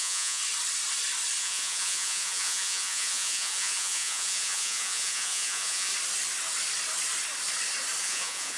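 A steady, even hiss, mostly high-pitched, holding the same level throughout and fading just before the end.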